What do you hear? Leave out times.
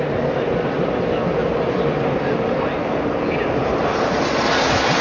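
Racetrack sound from a TV broadcast feed: a steady, noisy roar of stock-car engines.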